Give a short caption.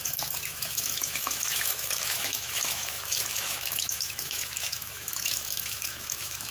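Running tap water and hands splashing and rubbing papaya leaves in a basin of water as they are washed.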